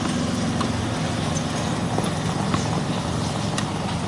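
A ball being struck by rackets and bouncing, a handful of sharp knocks spread irregularly over a few seconds, over a steady low hum.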